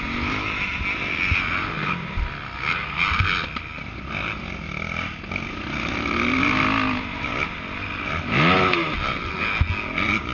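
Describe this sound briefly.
Motocross dirt bike engine revving hard and backing off repeatedly as it is ridden around a track, its pitch rising and falling with each burst of throttle, over steady rushing wind noise. A few sharp knocks cut through now and then.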